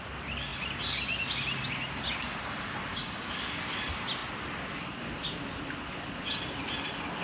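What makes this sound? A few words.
bird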